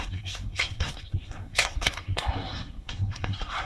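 A deck of Tarot de Marseille cards being shuffled by hand: an irregular run of short, soft card clicks and slaps as the cards are passed from hand to hand.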